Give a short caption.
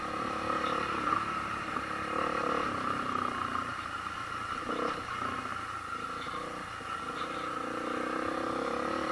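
Honda CRF250L's single-cylinder four-stroke engine running at low revs.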